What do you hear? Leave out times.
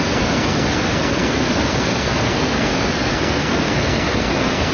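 Heavy rain falling and muddy floodwater rushing across a flooded field: a steady, unbroken hiss and rush of water.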